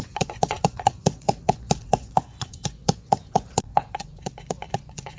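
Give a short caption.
Wooden pestle pounding red chillies in a wooden mortar.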